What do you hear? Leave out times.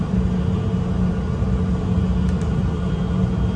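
City bus heard from inside the passenger cabin while underway: a steady engine and drivetrain hum with road noise.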